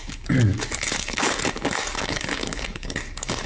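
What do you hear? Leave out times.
A Magic.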